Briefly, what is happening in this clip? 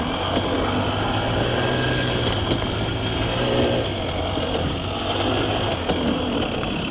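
Quad (ATV) engine running continuously under way, its revs rising and falling over rough tracks.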